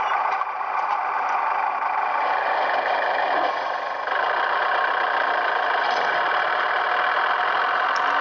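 Diesel railcar engine sound played by the LokSound V5 sound decoder through the small bass-enhanced speaker of a Heljan OO gauge GWR AEC railcar model while it runs. The engine runs steadily and gets louder about three and a half seconds in.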